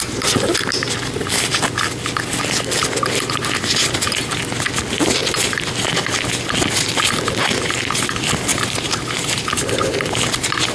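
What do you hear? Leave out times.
Handling noise of a steel revolver cylinder in nitrile-gloved hands: irregular small metallic clicks and scrapes as a tool works against it, with glove rubbing.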